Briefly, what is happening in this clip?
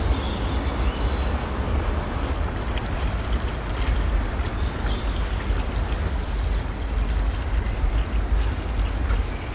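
Steady rush of flowing water, with short high chirps now and then.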